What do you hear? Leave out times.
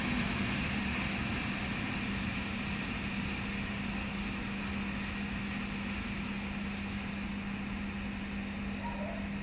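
Loaded open freight wagons rolling away over the rails, a steady rumble and rail hiss that fades slowly as the train recedes.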